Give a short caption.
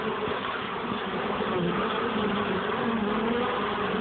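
Many honeybees buzzing together in a steady hum at a colony expected to swarm.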